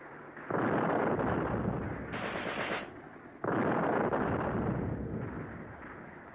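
Gunfire in battle: two loud bursts, about three seconds apart, each starting abruptly and dying away over a couple of seconds.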